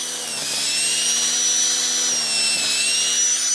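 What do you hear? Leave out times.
Shark vacuum running with its turbo brush tool on the hose, sucking up fluff and carpet powder from shag carpet: a loud whine that dips in pitch and recovers again and again as the tool is worked through the pile.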